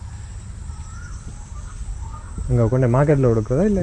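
Outdoor garden ambience: a steady high insect drone with a couple of faint short bird chirps over a low rumble. A man's voice starts talking about two-thirds of the way in.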